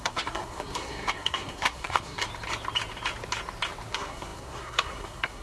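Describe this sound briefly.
A screwdriver tightening the screw of a metal ground lug down on a wire.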